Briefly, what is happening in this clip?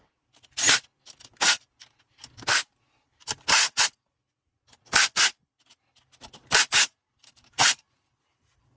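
Hand-tool work on a transfer case: light clicking and parts handling.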